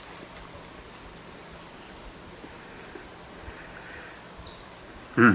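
Steady high-pitched insect trilling, with a short vocal sound from a person near the end.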